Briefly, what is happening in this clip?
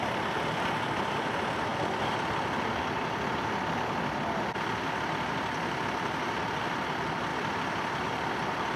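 Steady engine and roadway noise from heavy trucks idling at a freeway roadside.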